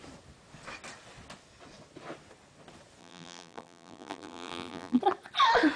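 Soft rustling of bedding and scattered small knocks as someone moves about on a bed, then louder handling noise about five seconds in, with a couple of short squeaky sounds that slide up and down in pitch.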